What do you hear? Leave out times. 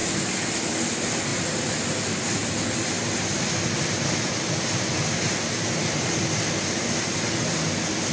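Steady rushing noise of running machinery.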